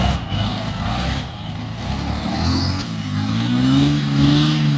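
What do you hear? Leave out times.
Pickup truck engines running and revving in three short clips.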